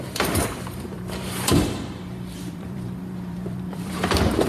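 A fire engine's equipment compartment being handled and shut: a few knocks and clatter with a sharp latch-like click about two seconds in and more knocking near the end, over a steady low hum.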